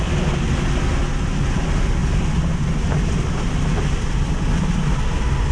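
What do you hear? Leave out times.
Cabin of a Tesla Model 3 Mid Range RWD electric car driven hard on a racetrack: a loud, steady rush of wind and road noise.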